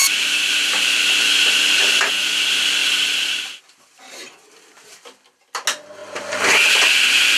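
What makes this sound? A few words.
table saw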